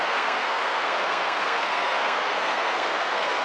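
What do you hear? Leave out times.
Steady heavy rain: a constant, even hiss with no gusts rising or falling.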